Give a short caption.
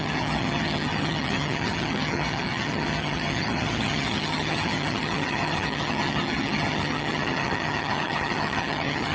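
A freight train of open-top steel wagons rolling past on the near track: a steady, loud rumble of wheels on the rails.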